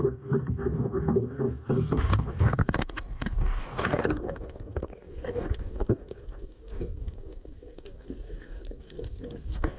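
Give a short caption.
Small boat on the sea with a steady engine hum, water noise and short knocks.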